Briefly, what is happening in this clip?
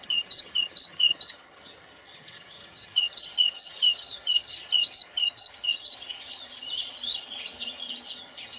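Small songbirds singing and calling.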